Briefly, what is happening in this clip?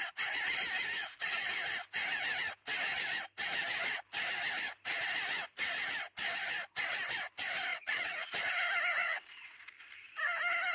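Coucal nestlings begging.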